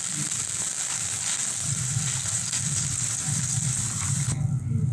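Milk sizzling in hot oil in a wok over fried onions and dried red chillies, with a few sharp crackles. The sizzle cuts off suddenly near the end.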